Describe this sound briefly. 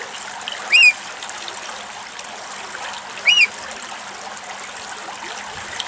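Eurasian oystercatcher calling: a quick run of short piping notes.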